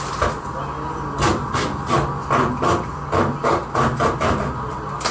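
A string of irregular knocks and clinks, about a dozen, from kitchen utensils or containers being handled, over a steady low hum.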